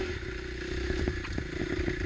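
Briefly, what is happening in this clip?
KTM 450 XC-F dirt bike's single-cylinder four-stroke engine running under constantly changing throttle, with frequent clatter and knocks from the bike bouncing over rocks.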